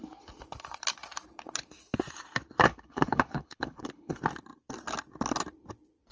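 Close handling noise: irregular clicks, scratches and scrapes of small objects being picked up and moved about.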